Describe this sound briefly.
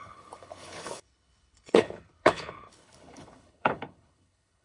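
Handfuls of peanuts in the shell dropped into a speckled enamelware pan, clattering on the enamel and on the nuts already inside.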